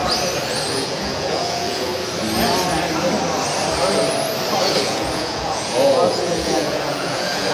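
1/10-scale electric touring cars racing: the high whine of their brushless motors rises and falls as they accelerate and pass, with voices talking faintly underneath.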